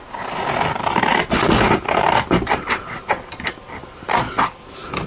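Scissors cutting through a sheet of scrapbooking paper: a run of short snips with paper rustling, starting about half a second in.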